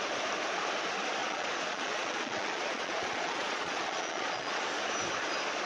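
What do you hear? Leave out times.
Small, shallow stream flowing steadily over stones and gravel in a riffle.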